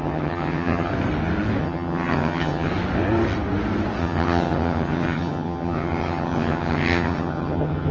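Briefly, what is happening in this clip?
250cc motocross bikes racing around a dirt track. Their engines rise and fall in pitch as the riders open and close the throttle, with crowd voices underneath.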